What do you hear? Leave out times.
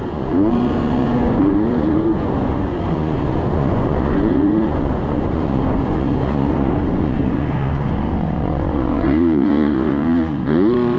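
Husqvarna motocross bike engine revving hard and backing off again and again, its pitch climbing and dropping through the gears, heard from the rider's helmet camera.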